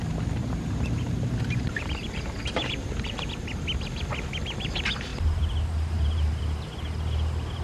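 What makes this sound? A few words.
duck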